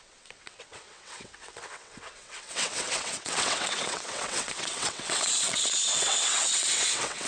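Inflatable sleeping pad being rolled up and pressed flat to squeeze the air out: crinkly fabric rustling with a hiss of escaping air. It is faint with a few soft clicks at first and gets much louder about three seconds in.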